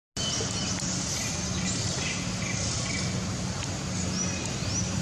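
Outdoor ambience: a steady low rumble like distant traffic, with short high chirps and a couple of quick rising whistles from birds over it. The sound drops out completely for about half a second near the start.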